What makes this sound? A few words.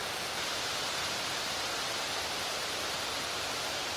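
ambient noise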